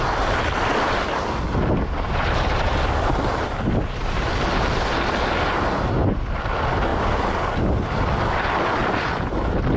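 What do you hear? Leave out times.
Wind rushing over the microphone of a skier's action camera together with skis scraping across hard-packed snow.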